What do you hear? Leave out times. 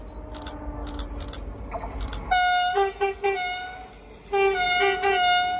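Horn of Renfe class 335 (Vossloh Euro 4000) diesel locomotive 335.012 on an approaching freight train.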